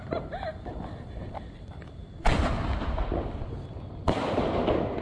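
Two firecrackers going off about two seconds apart, each a sudden bang followed by a second or more of hissing crackle; the first is the louder.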